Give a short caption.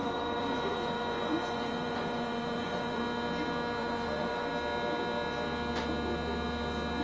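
Drive motors of a self-built GoTo mount on a 12-inch SkyWatcher Dobsonian telescope whining steadily as they slew the telescope, a set of steady high tones over a low hum.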